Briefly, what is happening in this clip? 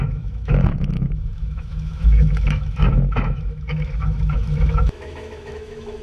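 Water splashing and churning against a fishing boat's side while tuna are pole-fished aboard, over a deep rumble, with irregular crashes of spray.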